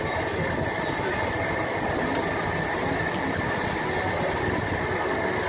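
Steady rumbling din of a barbecue restaurant, most likely the overhead grill exhaust hoods and ventilation running, with a constant hum and a faint high whine.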